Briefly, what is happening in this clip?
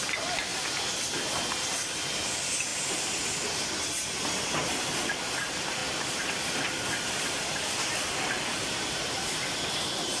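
Steady hissing machine noise of a Woodmaster WM-500X high-speed automatic cross-cut saw running with its dust extraction.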